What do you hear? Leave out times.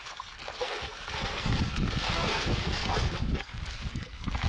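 Footsteps wading through shallow muddy water, sloshing and splashing with each stride, with wind rumbling on the microphone.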